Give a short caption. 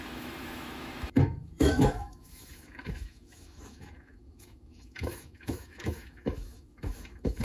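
Scattered knocks and clatter against a stainless steel mixing bowl as minced pork and diced vegetables are handled in it.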